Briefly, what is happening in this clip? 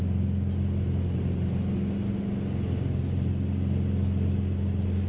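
Cabin drone of a Cessna 421's twin turbocharged piston engines and propellers in cruise: a steady low hum.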